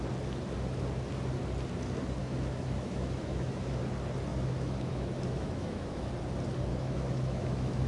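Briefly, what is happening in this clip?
Steady hiss of heavy rain and wind, with a low, steady drone of a boat engine underneath.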